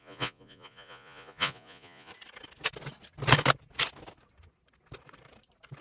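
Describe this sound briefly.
Black 2020 aluminium extrusions and M5 steel screws being handled: irregular metallic clicks, clinks and short scrapes, with a few louder knocks as the bars are set down and the screws are fitted into their tapped ends.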